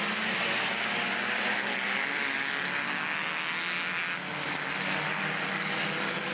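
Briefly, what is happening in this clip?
A field of enduro race cars running together on a dirt track, many engines revving at once, their pitches rising and falling across one another.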